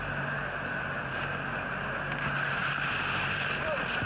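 Ski rope tow running: a steady mechanical hum and whir of the moving tow rope, with some wind on the microphone.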